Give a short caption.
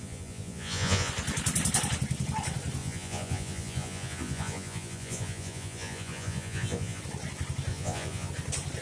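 An engine idling steadily with a fast low pulse.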